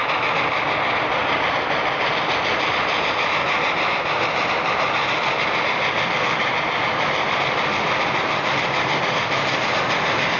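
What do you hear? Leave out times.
Steam train running: a steady, dense mix of wheels on the rails and steam.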